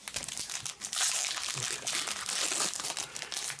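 Crinkling foil wrapper of a Magic: The Gathering booster pack being torn open and peeled back from the cards. A few light clicks come first, then steady crinkling from about a second in.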